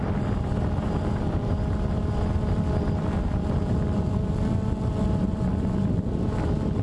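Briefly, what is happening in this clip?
DJI Phantom 2 quadcopter's four electric motors and propellers heard from the onboard camera, a steady whine of several tones over a rush of air as the drone hovers. The pitches waver slightly as the motors correct.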